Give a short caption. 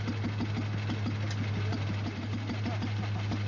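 Old stationary farm engine running steadily.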